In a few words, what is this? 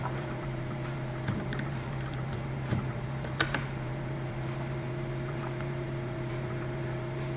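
hum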